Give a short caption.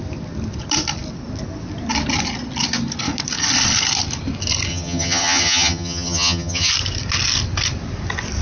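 Cats crunching dry kibble in irregular bursts of crackly chewing.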